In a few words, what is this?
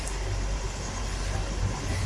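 wind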